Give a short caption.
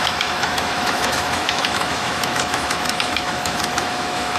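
Model train cars rolling past on the track, their wheels clicking rapidly and irregularly over the rail joints, with a steady thin whine underneath.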